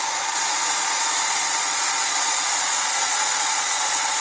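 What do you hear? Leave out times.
WLtoys V262 quadcopter's four motors and propellers running steadily at low throttle: an even whir with several steady whining tones.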